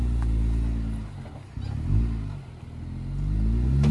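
Jeep Wrangler JL engine revving in throttle bursts as it crawls up a rock ledge. The revs drop off mid-way, blip briefly, then climb steadily near the end as the front wheel lifts.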